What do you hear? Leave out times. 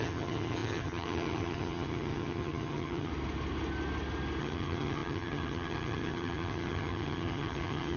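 T-72M4CZ tank's Perkins CV-12 V12 diesel starting.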